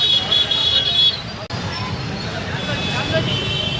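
Street crowd voices over motorcycle and auto-rickshaw traffic. A shrill high tone is held for about the first second. After a brief break it gives way to a steady traffic rumble.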